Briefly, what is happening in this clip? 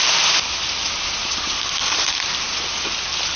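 Rain falling.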